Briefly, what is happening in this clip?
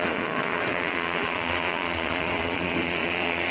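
Outdoor hubbub of a crowded seaside amusement boardwalk, with voices in the background.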